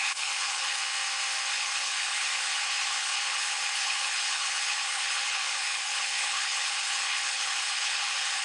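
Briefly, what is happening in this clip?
Air die grinder running with a steady high whine, grinding steel inside a skidder grapple's cylinder eyelet.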